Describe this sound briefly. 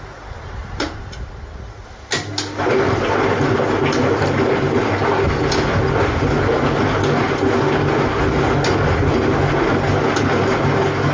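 Huwa Deluxe 65 drum washing machine in its wash action: the Hanning wash motor turns the drum with a steady hum while the laundry tumbles.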